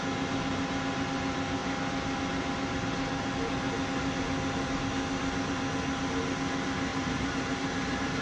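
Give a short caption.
Fire truck aerial ladder's hydraulic drive running steadily as the ladder auto-stows: an even hum with several held tones.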